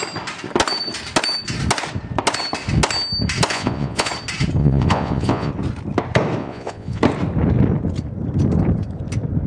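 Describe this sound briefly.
Competition gunfire from a shotgun/pistol stage: many shots in quick strings with short pauses between. Steel targets ring after some hits, with brief clear tones.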